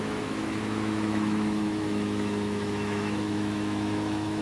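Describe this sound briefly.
Steady electrical hum made of several even low tones, unchanging throughout.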